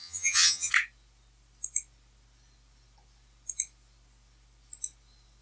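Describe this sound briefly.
Computer mouse clicking.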